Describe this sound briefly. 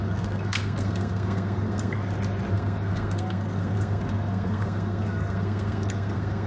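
Knife cutting through a lobster's shell on a plastic cutting board.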